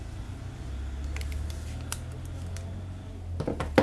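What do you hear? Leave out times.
Small plastic and metal clicks and taps as an Oppo A37f phone's battery is pulled out of its frame and handled.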